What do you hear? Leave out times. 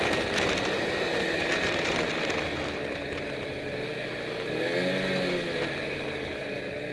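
Snowmobile engine running steadily at low revs.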